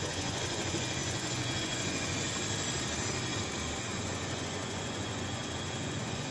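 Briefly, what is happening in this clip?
2004 Toyota Kijang Kapsul engine idling steadily, heard up close in the open engine bay.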